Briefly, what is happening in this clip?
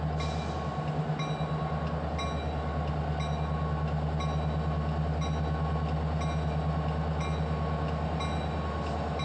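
Railroad crossing bell ringing steadily while an approaching diesel locomotive's engine rumble grows louder.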